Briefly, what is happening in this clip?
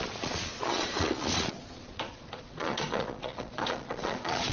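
Storage heater's front cover panel being fitted and screwed down along its top edge: irregular clicks, knocks and scrapes from the panel and a screwdriver.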